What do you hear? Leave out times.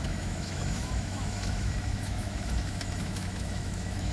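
Vehicle engine and road noise heard from inside a car driving along an unpaved dirt road: a steady low rumble.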